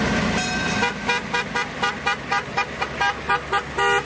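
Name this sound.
vehicle horn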